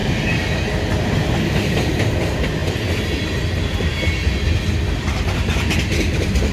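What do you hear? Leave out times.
Long CN freight train of covered hopper cars rolling past close by: a steady rumble with the wheels clicking over the rail joints.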